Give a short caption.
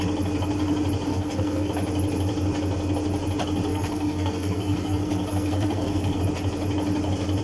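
Motor-driven noodle machine running steadily, its rollers pressing out a sheet of flour dough, with a constant hum and a steady tone.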